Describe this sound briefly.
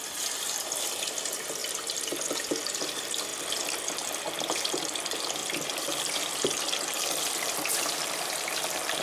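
Chicken wings deep-frying in a pot of hot oil.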